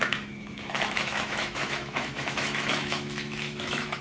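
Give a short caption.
A thin plastic cracker packet being torn open and crinkled by hand, with irregular crackly rustling that comes in bursts.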